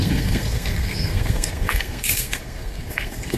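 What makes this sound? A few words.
bicycle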